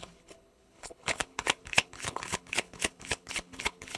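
A deck of tarot cards being shuffled by hand: a quick run of card snaps and flicks that starts about a second in.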